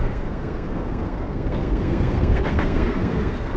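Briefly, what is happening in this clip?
Wind rushing over the camera's microphone in flight on a tandem paraglider: a loud, low, rough rumble that swells and eases in gusts.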